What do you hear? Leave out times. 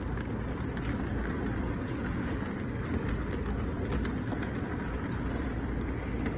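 Model train rolling past on its track.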